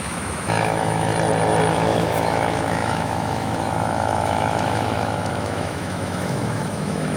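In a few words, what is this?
engine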